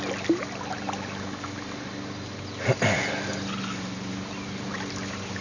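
River water trickling and lapping at the bank around a large brown trout held in the shallows to revive, with one brief louder sound about halfway through.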